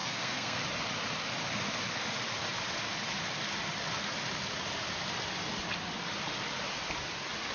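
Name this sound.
stream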